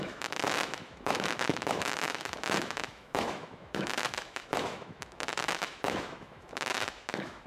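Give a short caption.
Consumer firework battery firing shot after shot.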